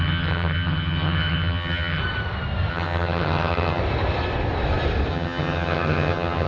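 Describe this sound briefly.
Boeing 757-200 airliner on final approach, its twin jet engines running at low power: a steady high whine over a deep rumble.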